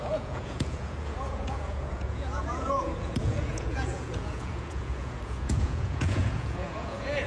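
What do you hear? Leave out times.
A football being kicked: several sharp thuds.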